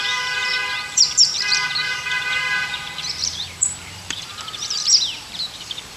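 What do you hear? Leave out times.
Many small birds chirping and twittering in quick, high notes throughout.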